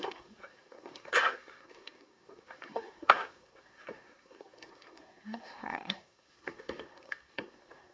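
A utensil scooping a chunky veggie burger mixture out of a bowl into a food processor: scattered scrapes and knocks, the sharpest about three seconds in.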